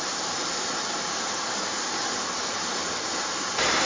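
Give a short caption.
Oxy-acetylene torch with a rosebud heating tip, its flame burning with a steady hiss while heating steel. The hiss grows slowly louder.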